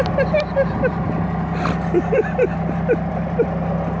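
Pickup truck engine idling steadily, with a quick string of short sounds that fall in pitch, about three a second, over it.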